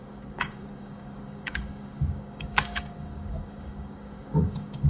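Scattered clicks of a computer mouse and keyboard, about half a dozen sharp clicks a second or so apart, with a few soft low thumps among them.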